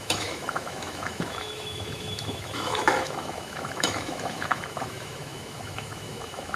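Thick potato curry gravy simmering in a steel kadhai, bubbling with many small soft pops, and a few light clinks of a metal ladle against the pan as it is stirred, notably about a third of a second in and about four seconds in.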